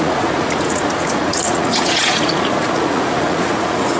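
A cup of water poured into an iron kadai onto ground paste, with short splashes about two seconds in.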